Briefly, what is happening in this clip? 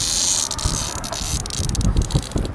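A periodical cicada held between the fingers buzzing in loud, on-and-off stretches with its wings fluttering: the distress squawk a handled cicada gives.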